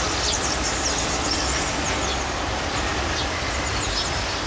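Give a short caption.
Diesel multiple unit rumbling low and steady as it rolls slowly towards the listener over the points.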